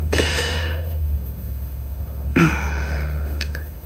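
A person's quiet, breathy sighs, two of them, the second about two and a half seconds in, over a steady low hum. A couple of faint clicks come near the end.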